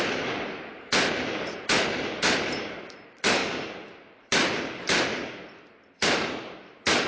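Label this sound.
pistol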